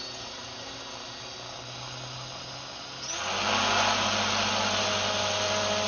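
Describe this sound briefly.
Thunder Tiger Mini Titan electric RC helicopter spooling up on the ground.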